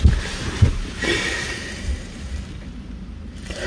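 A quiet pause in a car cabin: two brief soft low thumps in the first second, then a faint breath, over faint hiss.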